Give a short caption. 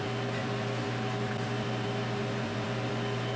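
Room heater running: a steady hum with an airy rush.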